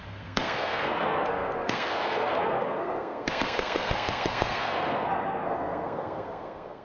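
AR-15 rifle with a muzzle brake fired in rapid semi-automatic strings. The shots start sharply just under half a second in, a second fast string begins around three seconds in, and the shooting fades out near the end.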